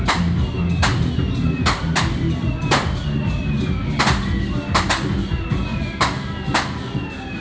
淡水福佑宮, New Taipei City - Walking in the temple
Walking in the temple, Firecrackers sound, temple fair
New Taipei City, Taiwan